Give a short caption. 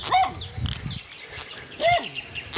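An animal giving short, high calls that rise and fall in pitch, about five of them at uneven gaps.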